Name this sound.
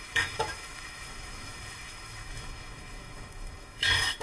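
syrup sizzle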